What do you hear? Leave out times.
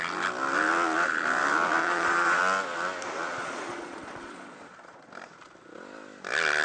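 Motocross dirt bike engine heard on board, its revs climbing and falling over and over as the rider accelerates, shifts and backs off for corners.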